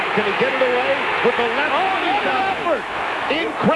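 A male television play-by-play announcer talking over the steady noise of a large stadium crowd during a punt return.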